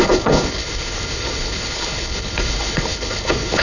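Knocking on a wooden door, a quick run of about five knocks, then a few fainter separate clicks and taps, the last near the end as the door's latch is worked and the door opened.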